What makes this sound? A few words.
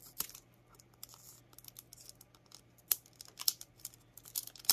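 cellophane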